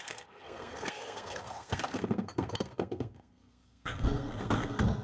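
A battery-powered Lightning McQueen toy car crashing into a chocolate surprise egg and knocking over small plastic toy figures. A run of clattering knocks and breaking sounds, then a louder crash about three and a half seconds in.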